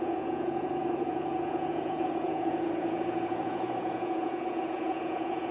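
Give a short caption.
ZDM-3 narrow-gauge diesel locomotive's engine running steadily as it slowly hauls the train past.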